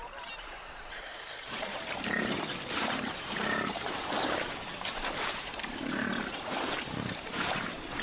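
American bison grunting repeatedly as it wades through shallow water, with splashing. The low grunts begin about one and a half seconds in and come roughly once a second.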